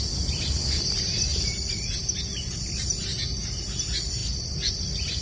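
Steady, high-pitched insect chorus, with faint short chirps scattered through it.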